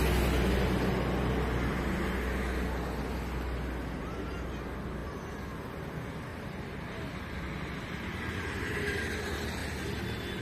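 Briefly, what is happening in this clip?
Steady road traffic.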